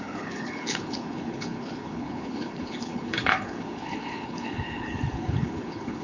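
Fingers mixing rice on a stainless steel plate: scattered light clinks and taps against the metal. The sharpest clink comes about halfway through.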